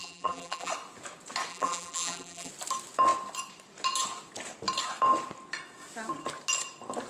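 Wooden pestle pounding papaya salad in a clay mortar, sharp strikes about twice a second, with a metal spoon clinking against the mortar as the ingredients are turned.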